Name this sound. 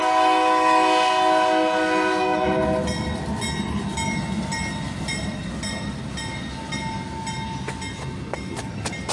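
train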